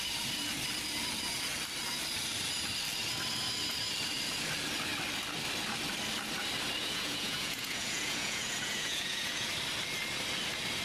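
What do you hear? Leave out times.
Several battery-powered Plarail toy trains running on plastic track. Their small gear motors make a steady whir with several high whining tones that drift slightly in pitch.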